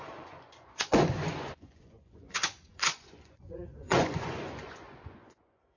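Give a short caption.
Gunshots on a shooting range, among them an M1 Garand firing .30-06 M2 ball rounds.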